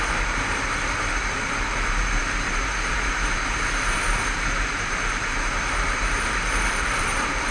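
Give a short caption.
Honda CBF500 motorcycle cruising at steady speed: constant wind rush over the helmet-mounted microphone with the engine's drone underneath, no change in pace or gear.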